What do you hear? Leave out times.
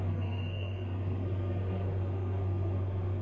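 Light aircraft's piston engine and propeller droning steadily, heard inside the cabin in cruise, with a faint high steady tone coming and going.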